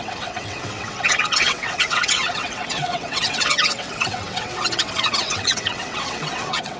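Rapid clicking, clinking and short squeaks of metal hand tools as someone works under the front of the car, starting about one and a half seconds in and thinning out toward the end.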